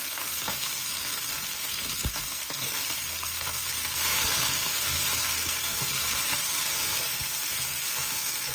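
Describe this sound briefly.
Stir-fry sizzling in hot oil in a nonstick frying pan, turned with a nylon spatula that now and then taps and scrapes against the pan.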